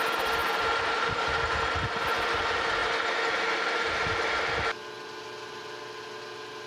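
Metal lathe running while a boring bar makes a light clean-up pass through a brass bore: a steady machine whir with a couple of steady whining tones. About four and a half seconds in it drops off abruptly to a quieter steady hum.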